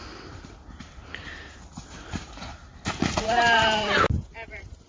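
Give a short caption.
A horse's hooves cantering and jumping over cross-country fences.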